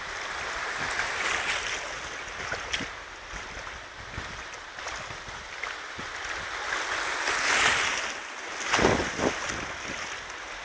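Shallow surf washing over sand at the water's edge, with wind buffeting the microphone. The wash swells twice, about two seconds in and more loudly about eight seconds in, and a burst of wind rumble follows just after.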